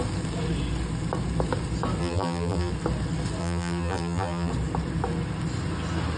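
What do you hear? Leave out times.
Cauliflower florets and green beans sizzling in a wok as a wooden spatula stirs them, over a steady low hum.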